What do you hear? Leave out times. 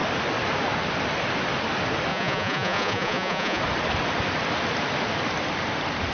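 Creek water rushing over a shallow rocky bed, a steady wash of flowing water.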